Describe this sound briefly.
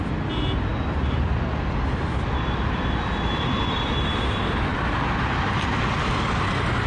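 Road traffic on a wide multi-lane road: a steady wash of cars and motorcycles passing.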